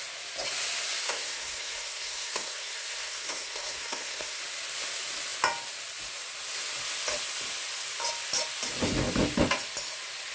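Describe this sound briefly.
Vegetables sizzling in a hot wok while being stir-fried, a steady hiss with the spoon clicking and scraping against the metal.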